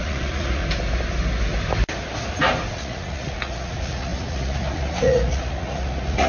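A large metal ladle scooping and turning rice in a big steel cooking pot, with a few short scrapes of metal on metal, over a steady low rumble.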